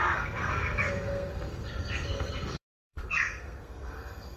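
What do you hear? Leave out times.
Crows cawing, many harsh calls overlapping almost without pause.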